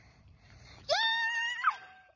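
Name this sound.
child scream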